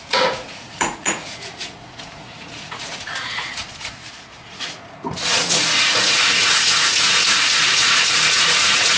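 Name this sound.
kitchen faucet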